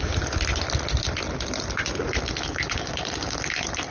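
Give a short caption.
A jet of water pouring into a shallow, nearly drained tarpaulin fish tank, splashing steadily with many sharp drips and splatters.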